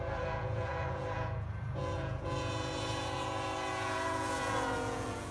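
BNSF diesel freight locomotive's air horn sounding a chord, with a short break about one and a half seconds in and then a long held blast whose pitch drops near the end. The low rumble of the diesel engines runs underneath.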